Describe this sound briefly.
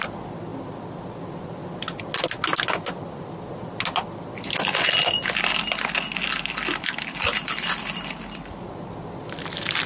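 Hands working on cosmetics.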